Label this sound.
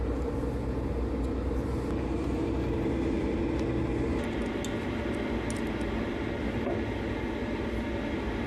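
hand tools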